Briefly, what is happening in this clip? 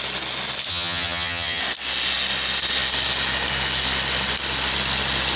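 Vintage Korvettes (Frigid) 20-inch box fan with four metal blades running steadily: an airy rush over a buzzy motor hum, which the owner puts down to motor windings that probably need re-varnishing.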